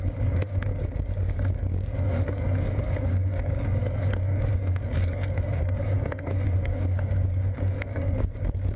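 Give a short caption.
Steady wind rush and road rumble of a bicycle rolling along a paved road, picked up by a seat-post-mounted GoPro Hero 2, with a constant low hum underneath.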